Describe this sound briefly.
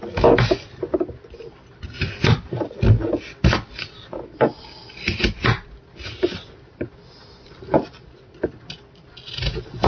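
Kitchen knife cutting a peeled apple into chunks on a plastic cutting board: irregular sharp taps and cuts, a dozen or so, some much louder than others.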